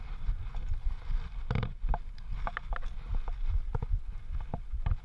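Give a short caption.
Low, steady rumble of wind buffeting the microphone, with scattered knocks and scrapes of a climber's hands and feet on a wooden climbing wall with bolt-on holds.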